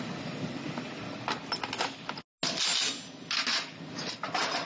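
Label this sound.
metal fixtures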